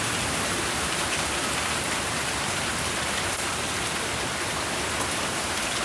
Prospect Heights, IL, USA - Rolling thunderstorms over the northern prairies
Another rainstorm during one of the wettest springs on record in the Midwest. Flooding imminent near major rivers.
Cook County, Illinois, United States of America, May 2013